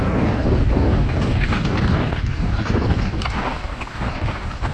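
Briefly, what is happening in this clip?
Mountain bike descending a rough dirt and rock trail: tyres rolling over the dirt and the bike rattling over bumps, under loud, rumbling wind buffeting on the camera microphone that rises and falls with the riding.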